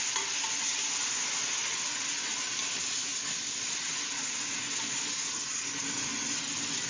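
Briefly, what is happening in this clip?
Chopped mixed vegetables sizzling steadily in hot oil with sautéed garlic and onion as they are stirred in a steel pot: the sauté (gisa) stage, just after the wet vegetables hit the oil.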